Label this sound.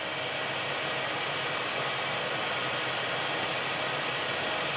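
milling machine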